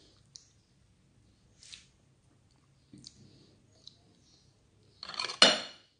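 A few faint, scattered clicks, then near the end a metal spoon scraping and clinking against a ceramic bowl, the loudest sound here.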